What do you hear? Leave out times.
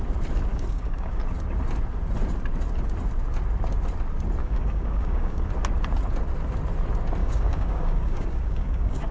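Four-wheel-drive vehicle driving on a gravel dirt road: a steady low rumble of engine and tyres, with scattered crackles of gravel and small rattles throughout.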